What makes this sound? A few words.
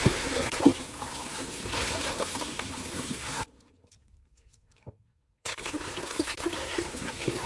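running water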